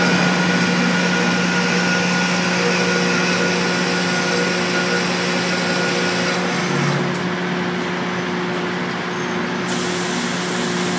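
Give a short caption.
Grain loading spout pouring grain into a hopper-bottom trailer: a steady rushing of falling grain over a constant machinery hum.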